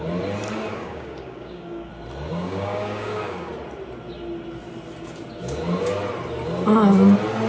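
A motor vehicle's engine revving, its pitch rising and falling several times.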